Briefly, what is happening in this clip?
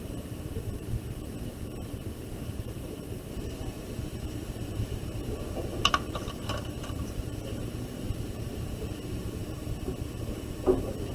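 Steady low room hum.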